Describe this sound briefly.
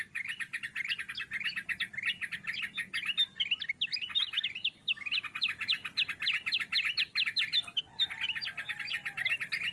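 A dense chorus of bulbuls chattering: rapid, overlapping high chirps, with a few brief lulls. The mix is a bird-trapping lure recording of yellow-vented bulbul and other bulbul species.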